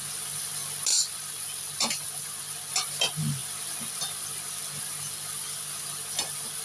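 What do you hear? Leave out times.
Minced pork in chili paste sizzling in a frying pan.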